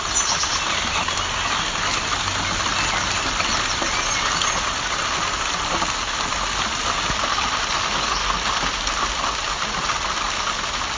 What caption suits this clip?
Rainroof outside
rain on shed roof exterior